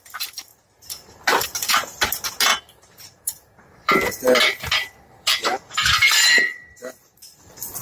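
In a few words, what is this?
engine hoist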